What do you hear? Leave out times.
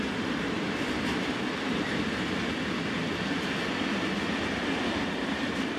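Loaded coal gondola wagons of a long freight train rolling past steadily on the track, their wheels and bodies making a continuous dense rolling noise.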